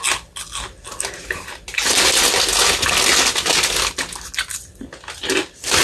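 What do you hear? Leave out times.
Potato chips crunched and chewed close to the microphone.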